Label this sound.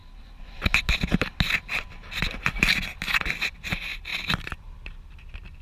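dog moving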